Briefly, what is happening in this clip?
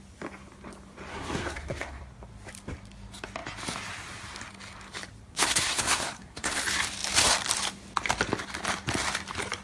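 Tissue paper and plastic cosmetic sachets rustling and crinkling as a beauty box is unpacked by hand.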